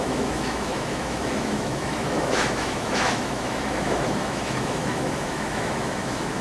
No., Fuqun Street, Xiangshan District, Hsinchu City, Taiwan - Chinese New Years Eve
Fireworks are heard from around the Fuqun Gardens community, as midnight approaches. Through the windows, Thello can be heard complaining about having her surgical site cleaned. Recorded from the front porch. Stereo mics (Audiotalaia-Primo ECM 172), recorded via Olympus LS-10.